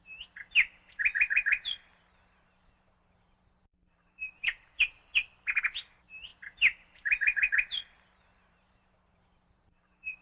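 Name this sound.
bird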